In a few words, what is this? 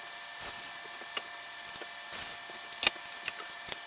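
clicks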